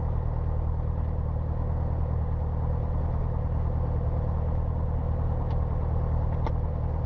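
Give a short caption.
Piston engine and propeller of a single-engine light airplane running at taxi power, heard as a steady drone from inside the cockpit.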